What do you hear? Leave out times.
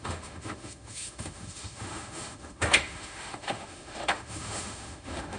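Speedometer cable being worked by gloved hands up and out through a car's engine bay. The cable and gloves rustle and scrape against the hoses and metal around it. There are a few sharp clicks and knocks.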